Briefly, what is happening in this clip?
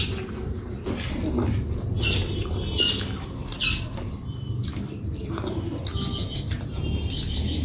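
Birds chirping in short repeated calls, with soft eating sounds close by: fingers mixing rice on a plate, small clicks, and chewing. A steady low hum runs underneath.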